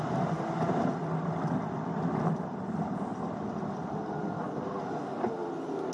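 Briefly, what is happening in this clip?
Traffic heard from inside a moving car's cabin: a steady low running hum, with the engines of nearby vehicles rising and falling in pitch throughout.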